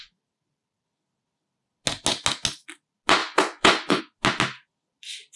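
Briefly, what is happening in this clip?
Slime being squeezed and stretched by hand, making clusters of sticky pops and crackles that come in bursts with short silent gaps between them.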